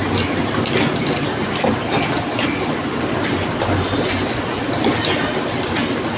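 Close-miked wet chewing and mouth sounds of someone eating rice by hand, with the soft squish of fingers mixing rice on a plate and a few sharp clicks, the loudest about two seconds in.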